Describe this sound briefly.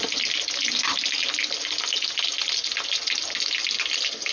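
Potato chunks frying in hot oil in an iron kadhai: a steady sizzle with dense crackling throughout.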